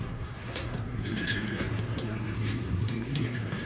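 Elevator cab in motion: a steady low hum with light clicks about every half second and a faint short tone partway through.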